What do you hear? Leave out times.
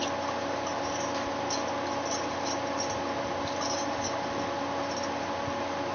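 Steady hum and whir of an electric pedestal fan, with scattered light clicks and jingles from hands and bracelets handling doll clothes.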